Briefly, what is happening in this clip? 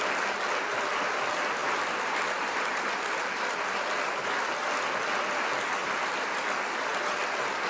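Loud, steady rush of floodwater: an even, unbroken wash of water noise that does not change.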